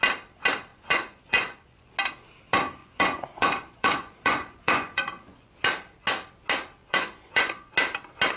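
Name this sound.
hammer on anvil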